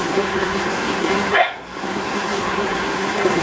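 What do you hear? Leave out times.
Potter's wheel running with a steady hum made of several even tones.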